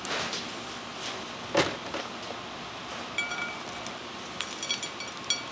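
Light kitchen clatter: scattered clinks of utensils and containers over steady room noise, with a louder knock about one and a half seconds in.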